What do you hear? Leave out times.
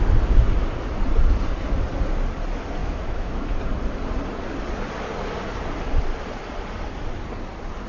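Sea waves breaking and washing up on a sandy beach.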